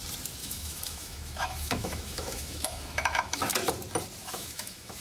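Metal wrench clinking on a half-inch fuel line fitting as it is worked loose, a few sharp clicks about one and a half, two and a half and three and a half seconds in over a faint hiss.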